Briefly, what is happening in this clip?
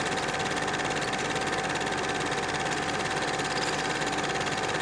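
Film projector running.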